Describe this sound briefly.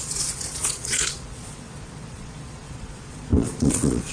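Hands squishing and kneading clear slime packed with plastic beads, sprinkles and paper banknotes: irregular wet squelches, crackles and crinkles with small clicks.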